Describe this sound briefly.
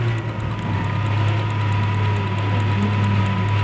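Car engine idling, heard from inside the cabin as a steady low hum with thin steady high tones over it.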